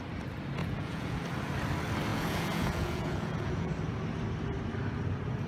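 City road traffic: vehicle engines running with a steady hum and road noise, swelling as a vehicle passes about two to three seconds in.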